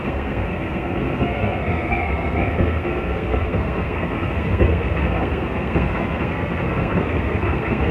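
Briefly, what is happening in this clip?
Tobu 8000 series electric commuter train running, heard inside the passenger car: a steady rumble of wheels and running gear with a faint steady whine.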